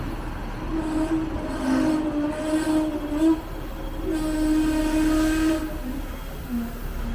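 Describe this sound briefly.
Hong Kong double-decker tram running along the street with a steady rumble.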